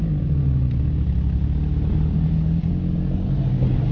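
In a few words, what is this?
car engine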